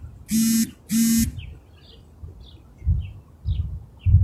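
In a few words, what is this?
crow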